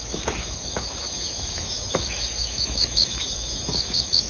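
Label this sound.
insects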